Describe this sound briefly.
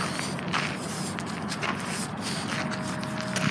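Footsteps scuffing and crunching unevenly on a sandy, gravelly dirt path.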